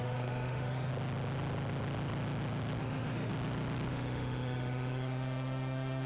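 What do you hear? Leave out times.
Motorcycle engine running at a steady cruising speed.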